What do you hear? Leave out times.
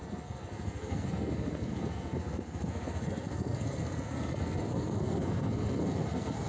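Motorcycle riding along at road speed, its engine mixed with wind buffeting on the microphone.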